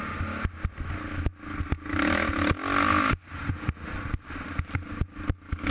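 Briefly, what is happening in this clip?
Dirt bike engine revving hard as it is ridden along a trail. The throttle rises and falls, and is shut off briefly several times, under a steady rough rattle from riding over the ground.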